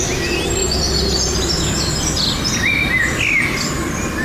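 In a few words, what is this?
bird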